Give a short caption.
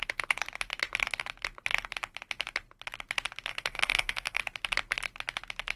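Continuous fast typing on an Epomaker V75 Plus gasket-mounted mechanical keyboard in its stock build, with factory-lubed switches, a PC plate and full foam, fitted with the stock Epomaker Roma keycaps. It runs as a dense stream of keystrokes.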